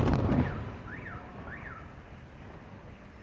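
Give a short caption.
Fireworks shells bursting overhead.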